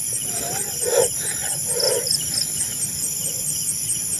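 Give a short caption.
Night insect chorus.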